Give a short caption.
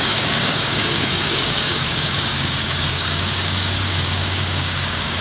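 Model railway steam locomotive and its goods wagons running on the layout's track.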